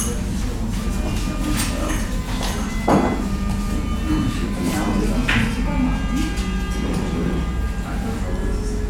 ringo - cafe ambience, gone
Ringo Cafe, saturday early afternoon, cafe ambience, almost intimate sounds of a place that will have gone missing soon.
(Sony PCM D50, DPA4060)